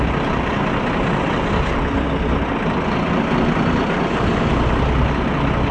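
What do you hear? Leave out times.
Renault Kerax 380 DXI truck's six-cylinder diesel engine running steadily, powering the hydraulics of its Palfinger PK16001-K loader crane as the boom is moved. A faint whine rises and falls a few times over the engine, and there are a few short clicks.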